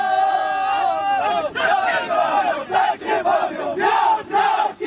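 A group of men shouting together in a celebration huddle: one long held shout, then a rhythmic chant of short shouts, about two or three a second, that breaks off near the end.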